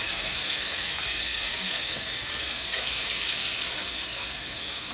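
Turkey burger patties sizzling in olive oil and butter in a frying pan, a steady hiss, as they are turned with a spatula. A light click comes about three seconds in.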